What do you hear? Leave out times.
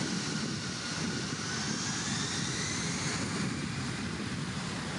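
Jet engines of an Airbus A340 rolling away down the runway.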